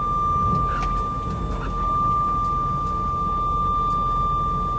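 Low, steady rumble of a vehicle running, heard from inside the cab, with a continuous high-pitched tone held unbroken over it.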